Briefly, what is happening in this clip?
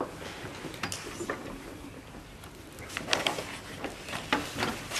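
Paper handling around meeting tables as a register is passed round and signed: scattered rustles of sheets, small knocks and shuffles of people at their seats.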